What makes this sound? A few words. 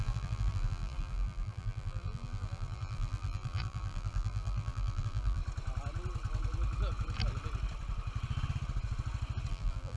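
motorcycle engine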